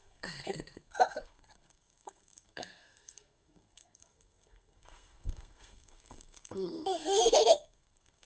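A young girl laughing, with short vocal sounds about a second in and a louder burst of laughter near the end. There is a soft thump in between.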